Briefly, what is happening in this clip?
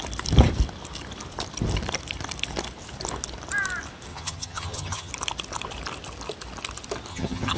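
A dog licking and chewing wet mashed turkey from a wooden bowl close to the microphone: a steady run of small wet smacks and licks.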